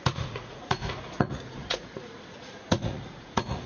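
A heavy butcher's chopping knife striking through goat ribs into a wooden log chopping block, about seven sharp chops, roughly one every half second to a second.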